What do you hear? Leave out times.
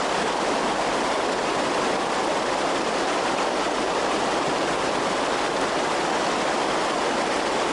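River water running over rocks in a shallow riffle: a steady rushing and burbling.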